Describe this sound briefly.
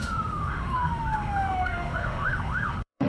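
Emergency vehicle sirens, two at once: one wail slowly falling in pitch.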